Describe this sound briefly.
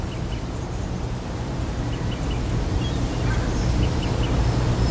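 Outdoor ambience soundtrack: birds chirping and trilling in short calls over a steady low rumble.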